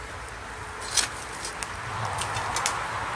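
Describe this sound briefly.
Small metal shovel clinking and scraping against a cast-iron Dutch oven lid as hot embers are heaped onto it for top heat, with a few sharp metallic chinks.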